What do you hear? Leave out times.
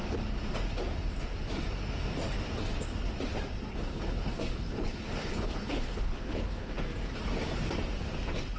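Pakistan Express passenger train running through the station: a steady rumble with wheels clattering over the rail joints in irregular clicks and knocks.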